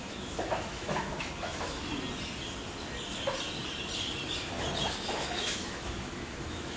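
Scuffing and scattered dull thumps of grappling bodies on training mats, over a steady low hum.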